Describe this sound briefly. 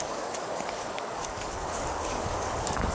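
An Abaco wild horse mare walking on a sandy forest track: soft, irregular hoof steps over a faint steady hiss.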